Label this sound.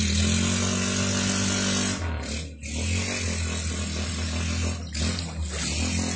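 motorcycle engine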